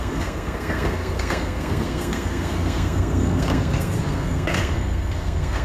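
Footsteps along an airport jet bridge over a loud, steady low rumble, with a few sharp knocks about a second apart.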